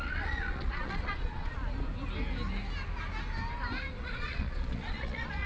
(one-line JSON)
{"title": "碧湖公園, Taipei City - Kids play area", "date": "2014-03-15 16:49:00", "description": "Sitting in the park, Kids play area\nBinaural recordings", "latitude": "25.08", "longitude": "121.59", "timezone": "Asia/Taipei"}